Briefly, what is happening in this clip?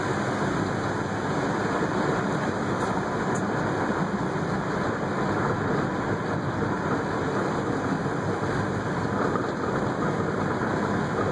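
Steady road noise heard inside the cabin of a 1978 Ford Fairmont station wagon driving on a gravel road: tyres rolling over gravel, with the engine running underneath.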